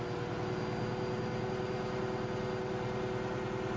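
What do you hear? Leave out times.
Mercedes-Benz S-Class engine just started and idling steadily.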